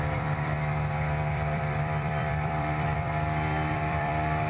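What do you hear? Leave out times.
Italika RT 650 (a rebadged Hyosung GT650R) V-twin engine running hard at high speed in a top-speed run, its pitch rising slowly and steadily as the bike keeps accelerating.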